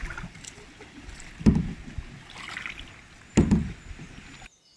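Canoe paddling on a river: two sudden, dull thumps about two seconds apart as the paddle strokes against the plastic canoe, over a faint wash of water. The sound cuts off abruptly near the end.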